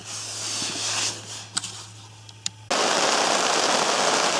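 Handling noise with a couple of sharp clicks over a low hum, then about three seconds in, rain drumming steadily on a canvas tent cuts in, much louder.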